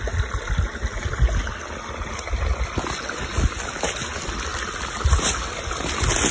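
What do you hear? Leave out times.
A creek running, heard faintly, with wind rumbling on the microphone in uneven gusts and a few faint clicks.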